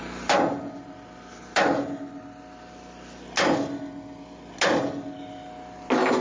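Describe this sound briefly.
Homemade sledgehammer striking the steel ramp: a few lighter knocks.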